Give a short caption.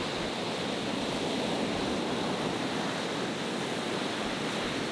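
Ocean surf.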